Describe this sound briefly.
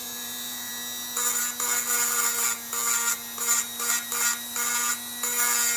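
Dremel rotary tool spinning up to a steady whine.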